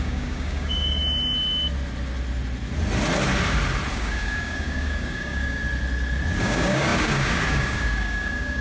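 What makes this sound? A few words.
car engine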